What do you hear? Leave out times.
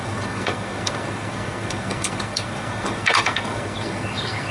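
Hand tools clicking and clinking on metal.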